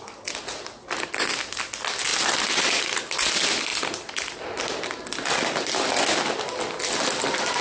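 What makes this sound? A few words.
plastic packet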